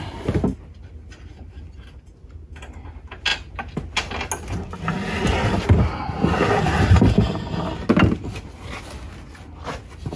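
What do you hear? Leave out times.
Scattered knocks and clunks of a heavy electric winch being handled and set onto its steel mounting plate.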